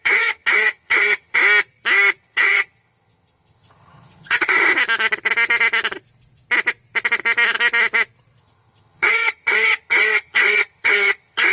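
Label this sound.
duck call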